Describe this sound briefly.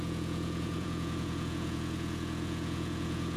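2009 Mitsubishi Galant's engine idling steadily, heard from under the car at the exhaust, with a fast, even pulsing. The new catalytic converter no longer rings, but the exhaust leaks at its bolted joint, whose bolts are not yet tight.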